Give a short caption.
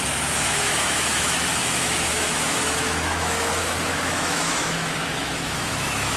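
Diesel engine of a Mercedes-Benz tour coach running steadily as it drives past close by.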